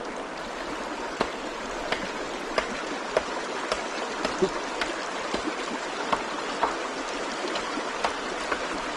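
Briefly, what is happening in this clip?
Shallow mountain stream rushing steadily over rocks, with irregular small sharp splashes and clicks as hands rinse and strip animal intestines at the water's edge.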